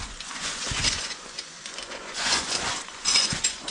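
Irregular scraping and scuffing of a caver climbing down a loose rocky crevice on a rope, with several louder scrapes about a second in and again near the end.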